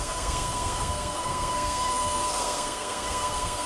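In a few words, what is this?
jet airliner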